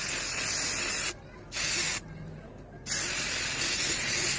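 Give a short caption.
Aerosol spray-paint can hissing as paint is sprayed onto a foam model plane: a few short puffs.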